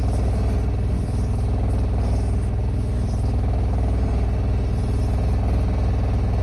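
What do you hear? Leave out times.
Washing machine on its spin cycle: a steady low hum and rumble.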